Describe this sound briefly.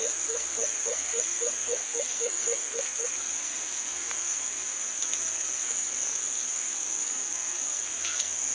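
Steady high-pitched drone of an insect chorus.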